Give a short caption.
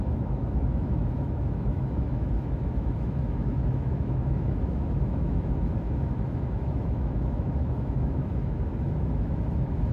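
Steady low road and tyre noise with engine hum, heard inside a car's cabin while cruising on a highway.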